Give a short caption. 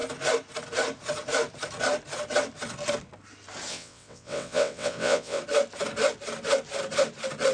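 Homemade wooden-frame bucksaw cutting a log in quick back-and-forth strokes.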